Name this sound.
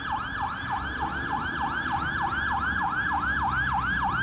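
siren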